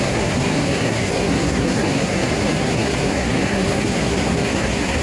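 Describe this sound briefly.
Steady rushing of white water over river rapids.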